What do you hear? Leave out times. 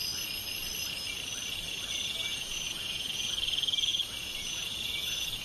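Night-time animal calls in woodland.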